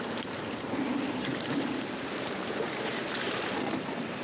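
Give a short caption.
Water lapping and sloshing against a kayak hull, with wind buffeting the microphone and a few light clicks and knocks of handling.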